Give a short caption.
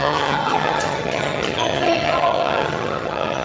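Basketball game sounds echoing in a gym: a ball bouncing repeatedly on the hardwood floor amid indistinct voices of players and spectators calling out.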